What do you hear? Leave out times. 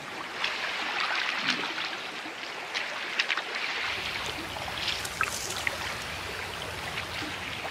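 Spring river breakup: water flowing among drifting broken ice floes, with many small clicks and crackles of ice throughout.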